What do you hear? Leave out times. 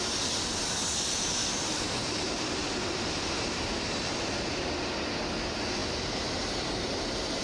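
E7 series Shinkansen train pulling out along the platform and gathering speed: a steady, loud rumble of wheels and running gear.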